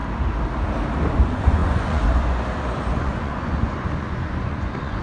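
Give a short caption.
Street traffic: a steady wash of passing cars and buses.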